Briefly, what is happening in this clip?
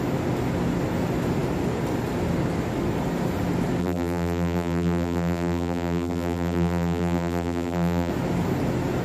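Steady hum of a railway station platform, carrying the running equipment of an electric train standing at the platform.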